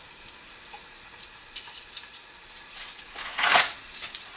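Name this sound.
spaghetti box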